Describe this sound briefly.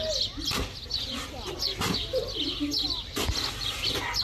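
Birds chirping continuously.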